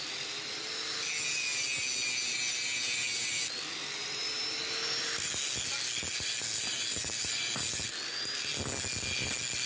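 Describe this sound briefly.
Electric angle grinder with a sanding disc grinding a steel badik blade made from bearing steel.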